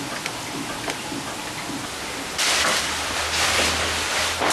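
A wooden cabinet being opened and rummaged through: a sudden clatter about halfway in that fades away, and a second shorter one near the end, over a quiet room.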